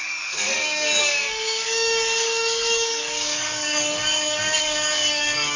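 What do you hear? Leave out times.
Dremel rotary tool running at high speed, a steady whine that shifts pitch a couple of times as its small abrasive point grinds the steel inside a hole in a hatchet head.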